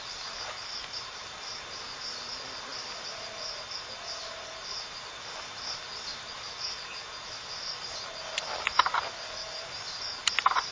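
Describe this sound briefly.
Steady high-pitched chorus of insects, likely crickets, trilling in a fast pulsing rhythm.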